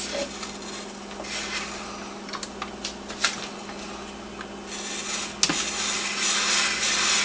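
Plastic spiral vegetable slicer at work on a peeled potato: a few scattered clicks and knocks as the sliding carriage is pushed and sticks. From about four and a half seconds in comes a steady rasping scrape as the potato is cut against the thin-spiral blade.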